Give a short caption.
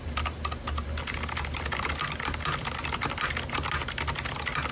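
Typing on a Sidewinder custom keyboard in HHKB layout fitted with ZealPC Zilent V2 silent tactile switches.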